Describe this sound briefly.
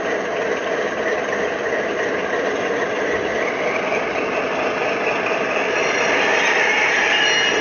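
LGB Alco diesel model locomotive running steadily as it pushes through wet snow on the track, its running sound holding a steady pitch throughout.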